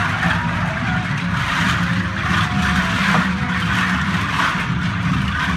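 Dense, continuous improvised noise texture from a live sound-art ensemble: a rough low rumble under a thick hiss, with a faint steady tone and short wavering tones drifting above.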